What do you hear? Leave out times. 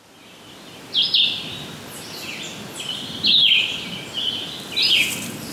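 Wild birds singing in woodland.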